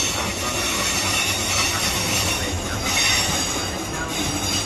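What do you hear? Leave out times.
British Rail Class 150 Sprinter diesel multiple unit moving past at close range: steady rumble of the underfloor diesel engines and wheels on the rails, with a high-pitched squeal from the wheels over it.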